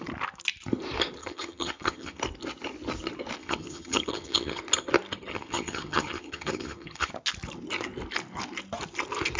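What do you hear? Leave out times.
A person eating black-bean-sauce ramen noodles: wet chewing, smacking and small clicks throughout.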